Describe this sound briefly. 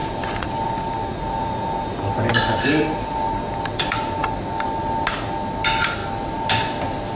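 Kitchen utensils and cookware clinking and knocking, a dozen or so sharp, irregular clinks, over a steady thin hum.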